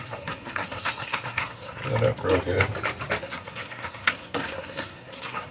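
Two-quart plastic jug of apple juice shaken hard by hand, the juice sloshing and slapping inside in quick, uneven strokes, about three a second: mixing in the sugar and bread yeast for homemade wine.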